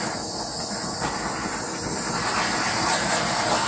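Small handheld butane torch hissing faintly and steadily as it is passed over wet acrylic paint, growing slightly louder toward the end.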